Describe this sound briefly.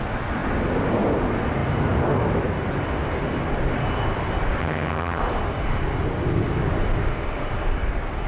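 Airbus A319-112's CFM56 jet engines at takeoff thrust.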